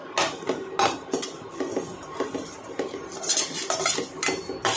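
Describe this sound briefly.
Slotted metal spoon scraping and clinking against a stainless steel kadai, stirring cumin seeds and curry leaves as they roast.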